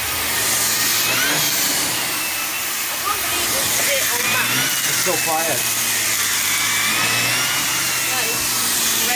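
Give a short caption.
Miele C3 Complete canister vacuum running with its air-driven turbo brush head being pushed back and forth over carpet.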